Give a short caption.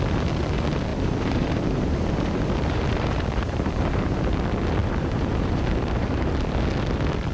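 Storm multirotor drone's motors and propellers running, heard through a GoPro mounted on the drone, with heavy wind noise buffeting the microphone.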